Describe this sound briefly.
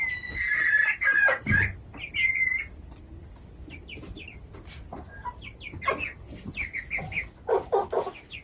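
Chickens clucking and chattering in many short calls.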